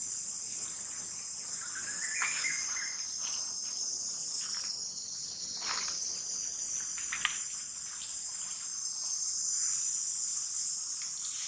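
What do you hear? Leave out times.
Steady high-pitched insect chorus.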